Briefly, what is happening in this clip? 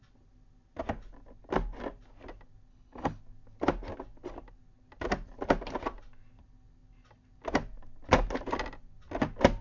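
An Orbitouch keyless keyboard being typed on.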